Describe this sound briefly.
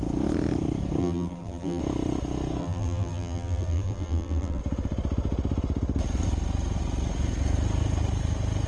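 Dirt bike engine running under changing throttle as it is ridden over a rough dirt trail, with a few sharp knocks and rattles from the bike over bumps.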